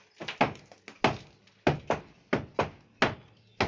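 Repeated hammer blows on a brick wall being knocked down: sharp, separate knocks at an uneven pace of roughly two to three a second.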